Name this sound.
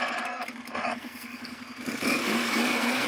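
ATV engine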